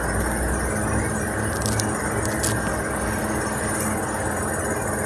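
Steady low background hum, with a few faint clicks about two seconds in.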